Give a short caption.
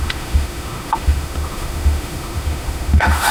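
Spatula scraping and knocking inside a steel bowl while cooked clam fry is scooped out onto a plate, in scattered short strokes with pauses between.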